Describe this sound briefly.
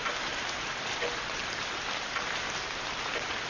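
Steady rain: an even hiss with many small drop ticks scattered through it, unchanging throughout.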